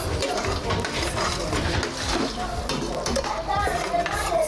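Metal ladle stirring tomato sauce in a metal cooking pot, clinking and scraping against the pot several times.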